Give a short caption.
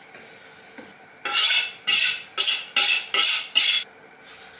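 Chef's knife cutting a tomato on an end-grain wooden cutting board: a quick run of strokes.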